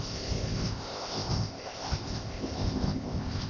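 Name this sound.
passenger train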